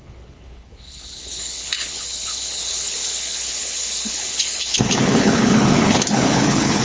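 Handheld gas torch: a hiss of gas builds from about a second in, then a few light clicks, and about five seconds in the flame catches and burns with a louder, fuller rushing sound.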